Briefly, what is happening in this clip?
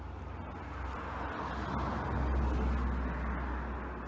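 A car passing by.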